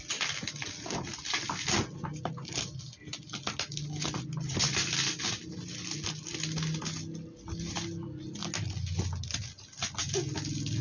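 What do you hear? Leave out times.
Shiny black plastic wrapping crinkling and rustling as it is pulled off a cardboard box, with scrapes and knocks of the box being handled.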